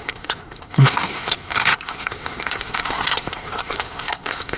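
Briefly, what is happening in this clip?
Hard plastic parts of a DX Great Sungard transforming-and-combining robot toy clicking and knocking as they are handled and pressed together.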